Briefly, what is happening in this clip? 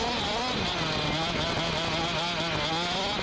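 Radio-controlled buggy's small two-stroke engine, heard from a camera mounted on the car, revving up and down repeatedly as it drives, under a constant rushing noise.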